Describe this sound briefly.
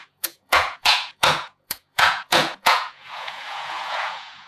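Small magnetic balls snapping together.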